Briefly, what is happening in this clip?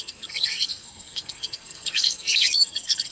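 Wild ducks calling.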